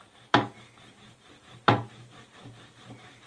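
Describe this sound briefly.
Wooden rolling pin rolling out flatbread dough on a round board: irregular clicks and knocks as the pin taps and rocks against the board, with soft rubbing in between. A faint steady low hum runs underneath.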